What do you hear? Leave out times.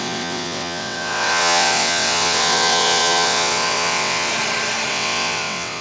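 Steady airy whir of the WeCreat Vision Pro laser engraver's fans.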